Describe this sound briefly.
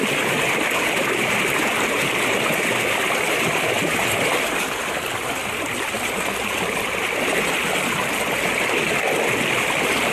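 Shallow river current rushing and splashing around the wader's legs as his feet kick up the stony riverbed just upstream of a seine net.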